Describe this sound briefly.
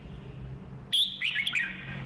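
Red-whiskered bulbul singing.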